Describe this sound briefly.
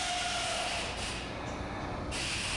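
Electric train pulling away.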